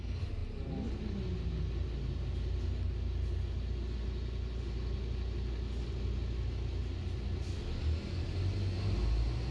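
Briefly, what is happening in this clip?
Scania single-deck bus's diesel engine heard from inside the passenger saloon.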